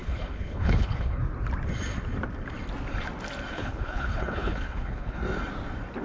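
Wind buffeting the microphone over water sloshing around a kayak, with a few sharp knocks and a faint steady high whine about halfway through.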